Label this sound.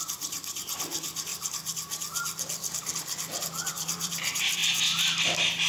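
toothbrush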